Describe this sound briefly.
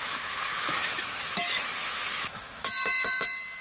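Taro stolons and snails sizzling in a hot metal wok as they are stirred and scraped with a metal spatula.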